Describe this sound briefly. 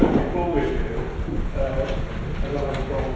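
Indistinct voices of people talking, not addressing the room, with a few low knocks and thuds among them.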